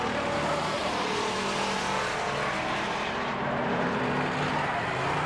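Several stock car engines running hard together as the cars race, their pitches shifting and overlapping.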